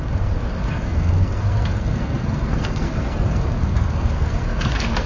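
Low, steady rumble of wind and road noise from riding an electric bicycle along a street, with a few light clicks and rattles near the end.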